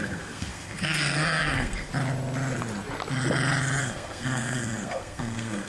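Alaskan malamute puppies play-growling as they wrestle: a run of about six short growls, the loudest a little after half a second in.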